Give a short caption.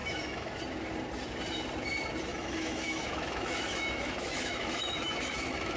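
Class 37 diesel locomotive with its English Electric V12 engine, hauling coaches round a curve as it approaches, growing slowly louder. The engine runs steadily under the rumble of the train, and the wheel flanges squeal in short high notes on the curve.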